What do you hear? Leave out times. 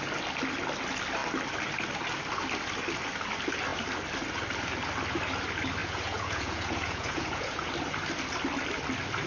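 Nile tilapia crowding and thrashing at the water surface as they feed on pellets.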